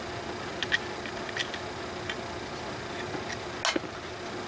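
Light clicks and taps of small screws and hand tools being handled while fitting an accessory rail to an AR-15 handguard, with one sharp, louder click a little before 4 seconds in. A faint steady hum sits underneath.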